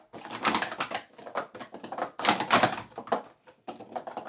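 Plastic sport stacking cups clattering in rapid runs of light clicks and knocks as they are stacked up into pyramids and brought back down by hand.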